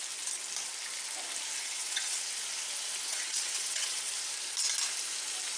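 Roasted moong dal sizzling in hot spiced oil in a kadai as it is stirred with a spatula, a steady hiss broken by a few sharp clicks of the spatula against the pan, the loudest about four seconds in.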